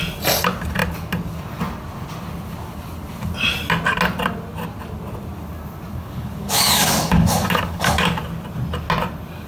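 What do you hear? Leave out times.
A metal drain strainer being pressed and twisted by hand into the outlet of a stainless steel sink: intermittent scraping and rubbing of metal on metal, broken by several sharp clicks.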